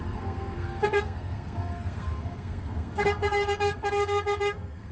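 Bus horn honked repeatedly at a slower bus ahead to make it give way: one short blast about a second in, then a quick string of short toots for about a second and a half. Underneath is the steady low rumble of the front-engined Hino AK bus, heard from inside the cabin.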